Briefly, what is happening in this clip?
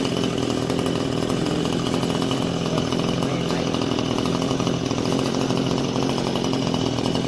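Small petrol engine of a handheld garden power tool running continuously.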